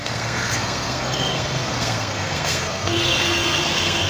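Road traffic noise: a steady hum of vehicle engines under a general street din, joined about three seconds in by a high, steady tone.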